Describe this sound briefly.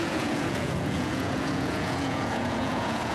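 A field of dirt-track racing pickup trucks running flat out around the oval, several engine notes overlapping and rising and falling as trucks accelerate off the turns and pass by.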